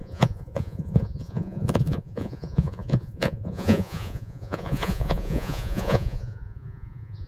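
Irregular plastic clicks, knocks and rustling of hands unlatching and pulling locking wiring connectors off a car's body control module. The handling stops about six and a half seconds in.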